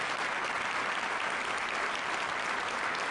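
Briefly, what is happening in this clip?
Audience applauding.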